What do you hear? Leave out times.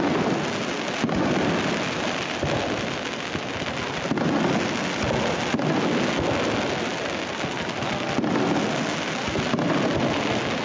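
Aerial fireworks of a Valencian castillo display: shells bursting in a dense, continuous crackle.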